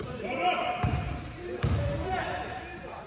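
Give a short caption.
A basketball dribbled and bouncing on a wooden sports hall floor, the thuds echoing in the large hall. Players and spectators shout indistinctly throughout.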